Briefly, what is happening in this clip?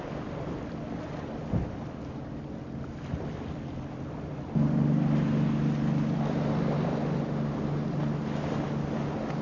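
Multi-engine Mercury outboard boats running at speed through the inlet: a steady, even-pitched outboard drone mixed with hull spray and wind on the microphone.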